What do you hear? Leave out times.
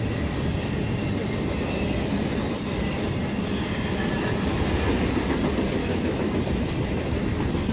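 Intermodal freight cars of a passing train rolling by close at speed.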